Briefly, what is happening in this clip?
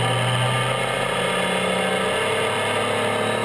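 Triumph Tiger 800's three-cylinder engine running under way, its pitch rising and falling as the bike accelerates and eases off through bends.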